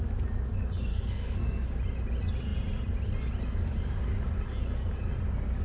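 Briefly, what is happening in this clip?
A bass boat's outboard motor running steadily at low speed with a low, even hum.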